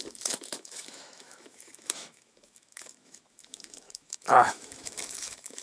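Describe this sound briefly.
Plastic shrink-wrap film being peeled and torn off a faux-leather Blu-ray case, crinkling and crackling in small irregular bursts.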